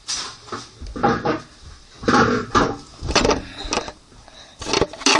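A series of knocks and clattering from objects being handled close to the microphone, growing louder, with the loudest rubbing knocks in the last second.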